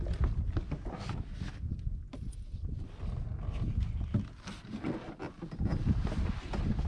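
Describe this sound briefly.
Wind buffeting the microphone in uneven gusts, with intermittent splashing as a hooked fish thrashes at the water's surface beside the boat.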